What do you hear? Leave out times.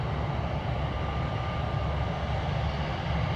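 Airbus A320 jet engines running at taxi power, a steady, even engine noise with a low rumble underneath.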